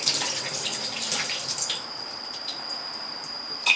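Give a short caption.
Water running briefly from a kitchen tap in two short spells, with a few sharp clinks over a steady high-pitched whine.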